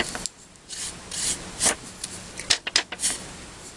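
Craft supplies being rummaged through and handled on a work desk: rubbing and scraping of paper and tools, with two sharp clicks close together about three seconds in.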